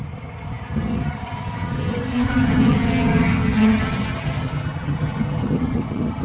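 Radio-controlled model airplane flying past overhead: its motor and propeller drone swells to its loudest about three seconds in, the pitch dropping as it passes, then fades.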